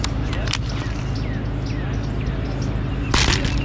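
A fishing rod is cast, a short swish about three seconds in, after faint clicks from the baitcasting reel being handled. A steady low hum runs underneath.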